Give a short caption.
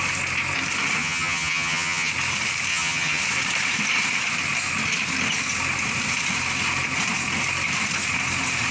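JCB backhoe loader's diesel engine running steadily as its arm knocks down a building, with a few sharp crashes of breaking rubble.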